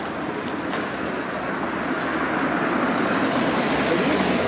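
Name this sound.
vehicle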